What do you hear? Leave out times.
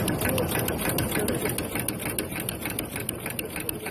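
Salli pearl-attaching machine running, its punching head setting pearls onto lace with a rapid, even run of clicks.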